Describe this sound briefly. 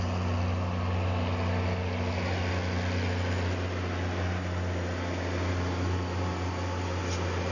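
MBTA commuter train at a station.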